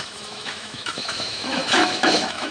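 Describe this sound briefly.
Shovel blades scraping and scooping soil and gravel on a dirt road as potholes are filled and levelled. The scrapes come separately.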